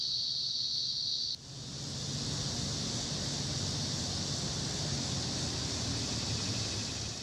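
A steady high-pitched insect chorus, which cuts off suddenly after about a second and a half. A steady rushing noise with a faint low hum takes its place, fading away near the end.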